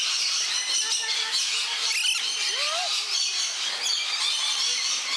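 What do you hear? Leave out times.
A flock of lories and lorikeets screeching and chattering without pause, shrill overlapping calls filling the aviary.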